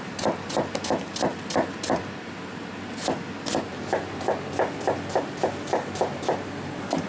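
Kitchen knife chopping daikon radish into thin strips on a plastic cutting board: regular knife strikes, about three a second, with a short pause about two and a half seconds in.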